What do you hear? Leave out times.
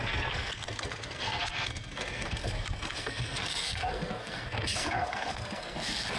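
Wind buffeting the microphone of a bike-mounted camera as a mountain bike rides fast over a dirt track, a steady low rumble.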